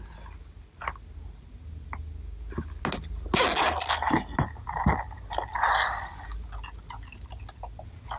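Small handling sounds from a rubbery silicone zip coin purse: a short zipper rasp about three and a half seconds in, then a few sharp clicks and a soft rustle of loose glitter sequins being tipped into a palm.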